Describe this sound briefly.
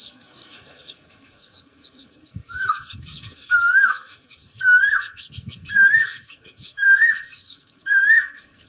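Birds chirping.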